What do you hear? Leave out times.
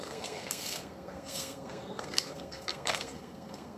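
Close-up eating sounds: a person chewing a crunchy snack of beaten rice (chura).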